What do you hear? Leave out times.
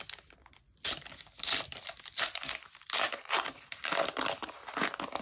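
A Panini Euro 2020 trading-card booster packet being torn open and its wrapper crinkled by hand.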